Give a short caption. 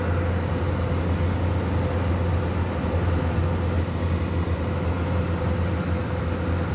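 Light high-wing propeller plane's engine and propeller running steadily, heard loud from inside the cabin: a constant low hum under broad rushing noise.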